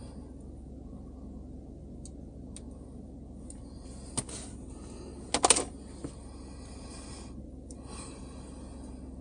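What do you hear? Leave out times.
Steady low hum inside a pickup truck cab.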